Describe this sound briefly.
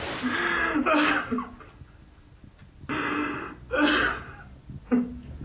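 A man sobbing.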